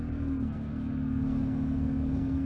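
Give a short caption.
Bus engine and drivetrain running, heard from inside the passenger cabin: a steady drone whose pitch shifts in steps a few times as the bus changes speed and gear, with a few short knocks and rattles.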